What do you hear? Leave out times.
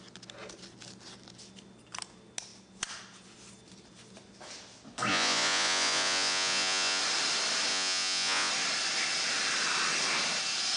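Vacuum running through a hose hooked to a hand sanding block.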